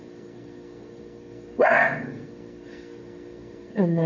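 A dog barks once, a single sharp bark about two seconds in, over a faint steady hum.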